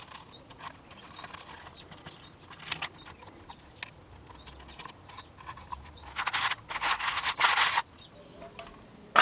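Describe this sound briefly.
Parts of a Briggs & Stratton recoil starter being handled and assembled: the coiled steel recoil spring and the pulley click, tap and scrape against the red metal housing.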